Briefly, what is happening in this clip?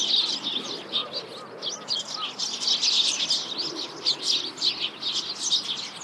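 Several Eurasian tree sparrows chirping, many short chirps overlapping in a steady busy chatter.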